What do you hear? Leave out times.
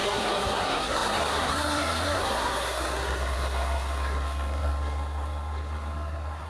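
Parade vehicles give a string of short horn toots.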